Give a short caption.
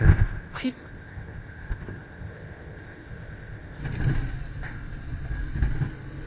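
Maurer Wild Mouse coaster car rolling along its steel track.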